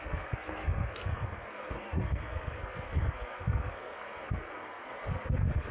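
Handling noise of a lip lacquer tube being opened: irregular soft low thumps and knocks over a steady faint hiss, the loudest thump about five and a half seconds in.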